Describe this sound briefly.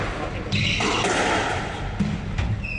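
A squash rally: the ball struck by rackets and smacking the front and side walls again and again, each hit ringing in the enclosed court. Short, high squeaks of court shoes on the wooden floor come now and then.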